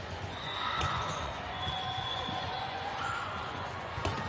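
Echoing gym noise during an indoor volleyball rally: a sharp ball contact about four seconds in, high squeaks from shoes on the hardwood court, and a murmur of voices in a large hall.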